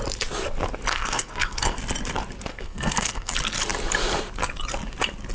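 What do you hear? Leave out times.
Boiled crayfish shells cracking and crackling as they are pulled apart by hand and bitten, with chewing, close to the microphone. Many short, sharp crackles follow each other throughout.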